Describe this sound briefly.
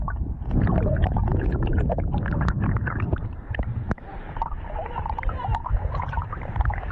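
Lazy-river water sloshing and gurgling right at the microphone as a swimmer moves through it, with a heavy low rumble and many small splashes and pops; the sound turns muffled whenever the microphone dips under the surface.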